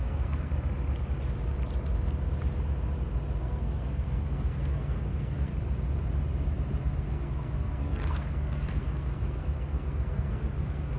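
Low, steady drone of a passing container ship's engine.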